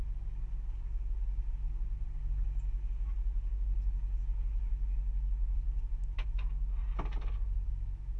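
Fishing boat's engine running with a steady low rumble, with a few sharp clicks and a brief clatter about six and a half to seven and a half seconds in.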